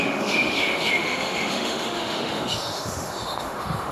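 A songbird singing a quick run of chirped notes in the first second and a half, then a shorter burst of higher chirps about three seconds in, over a steady outdoor background hiss.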